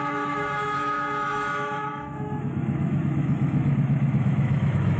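Diesel locomotive sounding its multi-note air horn in one long blast that stops about two seconds in. The engine's low rumble and the clatter of the train's wheels over the rails follow as it approaches.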